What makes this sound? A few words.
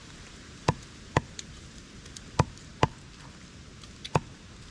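knock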